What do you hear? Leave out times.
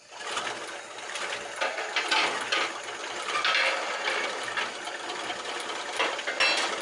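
ZIL-164 truck's six-cylinder petrol engine catching after a hand-crank start.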